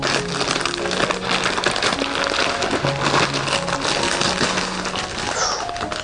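Clear plastic packaging sleeve crinkling and rustling continuously as a diamond-painting canvas is handled and slid out of it by hand.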